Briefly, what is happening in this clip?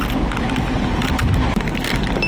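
Crinkling of a foil snack packet and small chocolate candy balls clicking against a paper plate as they are poured and handled, a few sharp ticks over a low background rumble.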